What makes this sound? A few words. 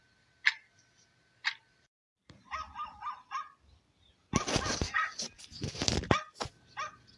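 dog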